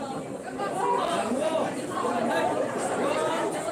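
Indistinct chatter of several people talking at once, no single voice standing out.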